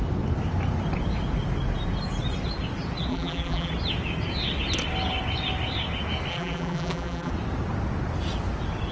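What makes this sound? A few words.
songbird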